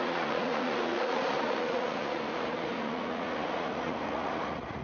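East Coast InterCity 225 train of Mark 4 coaches passing close by: a loud, steady rush of wheels on rail and moving air, with a hum of steady tones through the first few seconds that then fades. The noise eases a little near the end.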